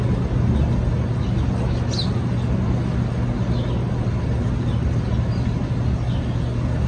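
Steady low background rumble with a few faint high bird chirps, the clearest a short chirp about two seconds in.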